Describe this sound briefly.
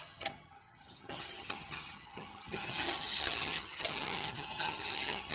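Small vertical sachet packing machine (HTL-400) running.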